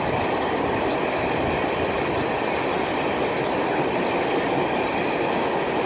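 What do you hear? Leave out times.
Florida East Coast Railway freight train's tank cars rolling past, a loud, steady noise of steel wheels on the rails.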